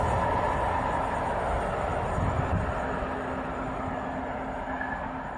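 Container freight train rolling away along the line, the rumble and rush of its wagon wheels on the rails fading steadily as the tail of the train recedes.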